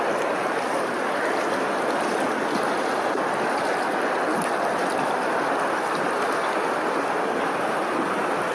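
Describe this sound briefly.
Steady lapping and rippling of open water.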